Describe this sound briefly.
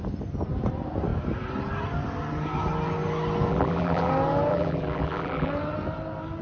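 Drift cars' engines revving, the pitch rising and falling as they pass along the circuit.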